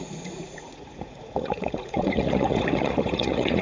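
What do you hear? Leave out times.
Scuba diver breathing through a regulator underwater: a short hissing inhale.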